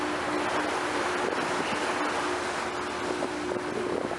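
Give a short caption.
Water rushing past the bow of a longliner under way, with wind buffeting the microphone over a faint steady engine hum.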